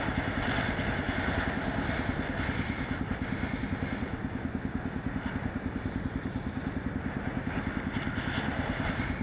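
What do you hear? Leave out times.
Motorcycle engine heard on board while riding, running steadily with an even pulsing beat.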